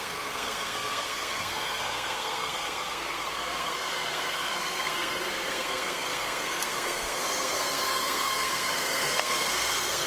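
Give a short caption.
Robot vacuum cleaner running on carpet: a steady motor whine over brush and suction noise.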